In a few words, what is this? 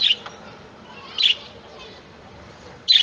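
bird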